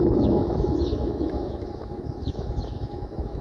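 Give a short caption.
Birds at a pigeon loft: many short high chirps throughout.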